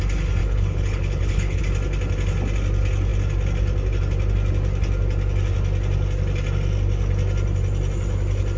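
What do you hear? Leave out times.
Boat engine running steadily with an even, low drone.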